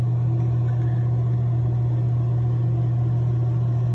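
A steady low hum that runs unchanged, with a faint even hiss above it.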